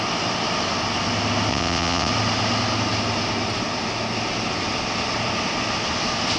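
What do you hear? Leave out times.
BR 219 diesel-hydraulic locomotive working hard as it pulls its train away from a station, its engine note and the running noise of the train growing steadily louder as it gathers speed, heard from an open window of the train.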